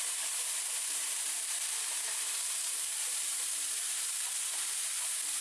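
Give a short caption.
Diced red peppers frying in a pan, a steady sizzle, as diced chicken is tipped in on top.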